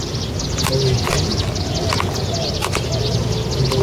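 Many small birds chirping together in a steady dawn chorus, with about six sharp clicks, some in quick pairs, standing out above it.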